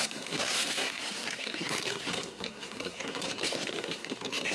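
Green husks being torn and peeled off an ear of fresh corn by hand: a run of rustling and tearing crackles.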